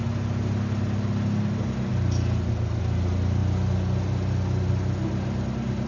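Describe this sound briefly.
2004 Polaris Sportsman 600 ATV engine running steadily while plowing snow.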